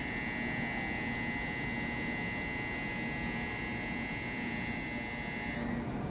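Shinkansen platform departure bell ringing steadily for about six seconds and then cutting off suddenly, the signal that the train is about to close its doors and leave.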